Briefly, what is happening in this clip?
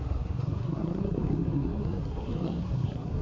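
Motor scooter engine running as it is ridden slowly through traffic, a steady low drone.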